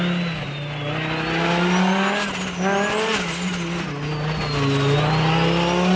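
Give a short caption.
Rally car engine revving hard, its pitch rising and falling over and over, with tyres spinning and skidding on snow.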